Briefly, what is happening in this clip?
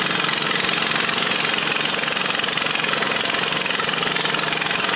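Garden pulling tractor's engine running hard under load as it drags the weight sled down the track, a loud, steady engine sound with no let-up.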